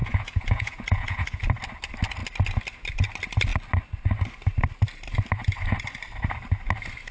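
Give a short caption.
Running footsteps on grass and paintball gear jostling against the mounted camera.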